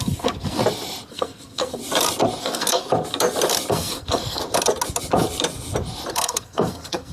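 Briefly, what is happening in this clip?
Socket ratchet wrench clicking in quick runs of ratcheting as a mower-deck blade bolt is cranked down tight on its spindle.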